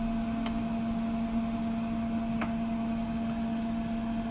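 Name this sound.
machine hum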